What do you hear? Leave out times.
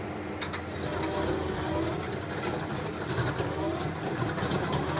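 Ditch Witch RT-115 trencher's engine running steadily.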